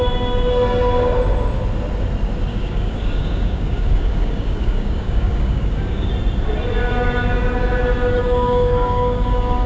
Soundscapes > Urban
Inde voiture et chant 2
In Jaipur, India,9PM 08/08/2016 Cars klaxons and a man sing